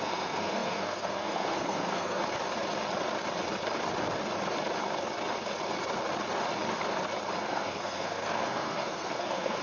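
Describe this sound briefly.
Helicopter lifting off a helideck into a low hover.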